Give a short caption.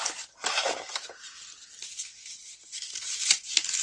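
Unboxing handling noise: scattered clicks and knocks as a Logitech G300S mouse, its cable and its cardboard box are picked up and set down.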